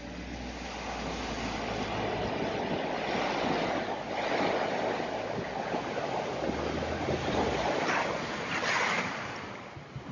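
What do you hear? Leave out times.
A vehicle driving through deep floodwater: its engine running low and steady under a continuous wash of churned water.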